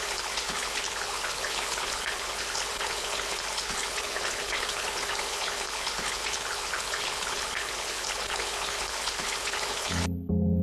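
Fish stew simmering in a pan, its oily tomato-pepper sauce crackling with many small pops. The crackle stops short near the end as a keyboard tune comes in.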